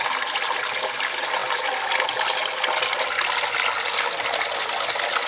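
Watery pig-dung slurry trickling steadily down the inlet pipe of a plastic bag biogas digester, poured in slowly.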